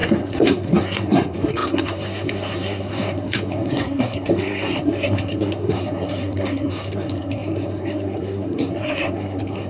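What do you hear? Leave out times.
Steady low hum of a small room.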